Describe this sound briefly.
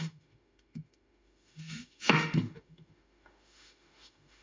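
Chef's knife cutting peeled apple into chunks on a wooden cutting board: about a dozen separate cuts, each a short slice ending in a knock of the blade on the board.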